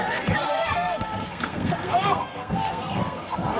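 Several high-pitched voices shouting and calling out over one another, as from spectators and players at a football match, with an uneven low noise underneath.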